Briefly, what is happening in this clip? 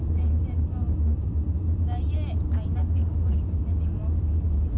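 Steady, loud low rumble of a car on the move, heard from inside the cabin, with a woman's voice speaking over it at times.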